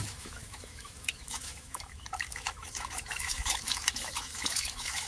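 Water splashing and dripping as a gutted catfish is rinsed over a basin of water, with water poured over it from a jug and running back into the basin in irregular splashes.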